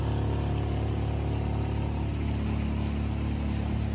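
Boat motor running at a steady speed, with the rush of wake water and wind.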